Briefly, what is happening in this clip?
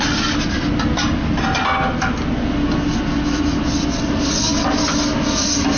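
A steady machine hum, with scattered scraping and clicking on top.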